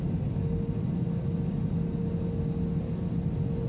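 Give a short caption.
Cabin noise of an Airbus A320 in descent: a steady rumble of the engines and rushing air, with a steady hum running through it.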